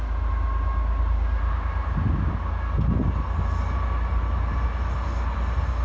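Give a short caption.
A train rumbling in the distance as it approaches along the tracks.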